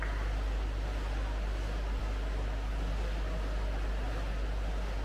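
Steady, loud rushing hiss with a deep low rumble beneath it and one faint click a moment in.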